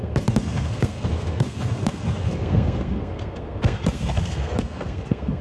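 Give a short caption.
Daytime fireworks: a dense, unbroken barrage of aerial shells bursting in the sky, many sharp bangs in quick succession over a continuous low rumble of overlapping reports.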